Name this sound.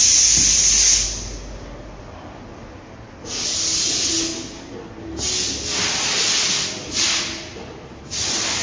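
hiss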